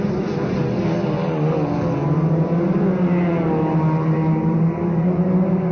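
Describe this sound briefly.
Engines of several 1600 cc-class autocross cars running hard together in one continuous, overlapping drone, their pitch wavering up and down as the drivers accelerate and lift around the oval.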